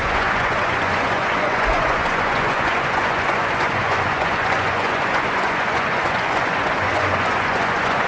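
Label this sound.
audience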